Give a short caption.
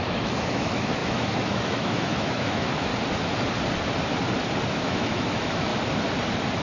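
Water of a small rocky waterfall cascading over rock ledges into a pool, a steady, even rushing.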